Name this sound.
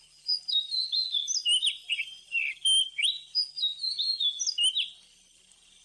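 magpie-robin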